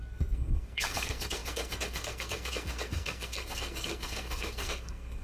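A cocktail shaker shaken hard for about four seconds: a fast, even rattle that starts abruptly about a second in and stops cleanly near the end.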